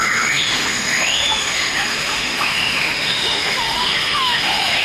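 Tropical forest ambience: scattered short bird chirps and calls over a steady high-pitched insect drone.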